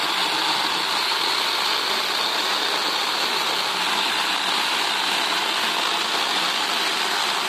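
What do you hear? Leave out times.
Cordless 24-volt mini chainsaw cutting through a log: its electric motor and chain run steadily under load.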